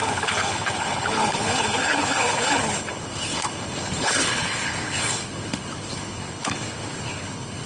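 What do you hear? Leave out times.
A flying insect buzzing close by.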